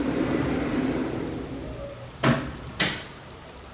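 A bathroom door sliding shut with a low rumble, then two sharp knocks about half a second apart as it meets the frame and latches.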